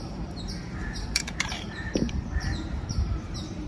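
A small bird chirping over and over, short high notes about twice a second, over a low steady background rumble. A couple of light clicks come about one and a half seconds in.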